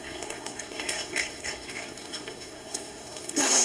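Small dog chewing a treat: faint, scattered crunching and mouth clicks. Near the end, a short, loud hiss-like rush of noise.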